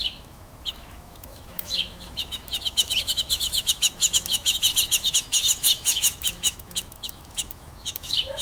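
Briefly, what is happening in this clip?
Many small songbirds chirping: a dense stream of short, high chirps that comes in busy bouts and thins out for moments between.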